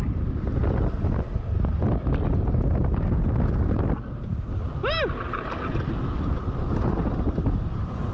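Wind buffeting an action camera's microphone on an electric bike ridden at about 27 mph, a heavy low rumble that eases somewhat about three and a half seconds in. One short chirp that rises and falls in pitch sounds about four and a half seconds in.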